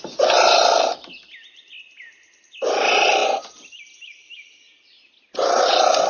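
Anteater giving three harsh, raspy calls, each under a second long, about two and a half seconds apart. Faint bird chirps sound in the gaps between them.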